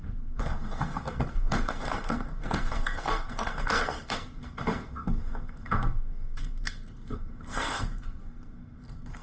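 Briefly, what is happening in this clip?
Hockey trading card pack wrappers being torn open and crinkled by hand, in several irregular bouts of rustling.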